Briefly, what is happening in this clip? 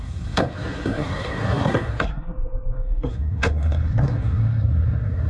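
Skateboard wheels rolling on concrete with a steady low rumble, broken by about six sharp clacks of the board popping, landing and hitting ledges.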